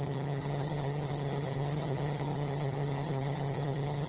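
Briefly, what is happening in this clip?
Waste oil burner running steadily under a pan of water: its blower and flame make a constant noise with a strong low hum, unchanging throughout.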